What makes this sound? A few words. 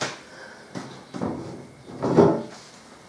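cupboard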